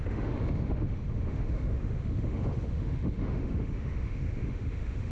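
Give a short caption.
Wind rushing over a GoPro's microphone during a fast mountain-bike descent on a dirt trail, mixed with the rumble of knobby tyres on dirt and the bike's rattle, loud and steady.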